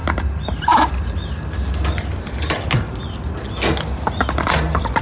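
A duck pecking at pieces of scallop on the floor of a wire cage: irregular sharp clicks and knocks, a few of them louder.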